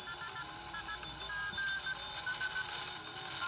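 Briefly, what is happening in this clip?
Morse code (CW) signal from the MMX Nomad radio's speaker: short keyed beeps over band hiss, the tone's pitch shifting in steps as the receiver is tuned through the pass band.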